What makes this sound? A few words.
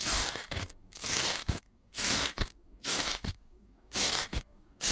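slime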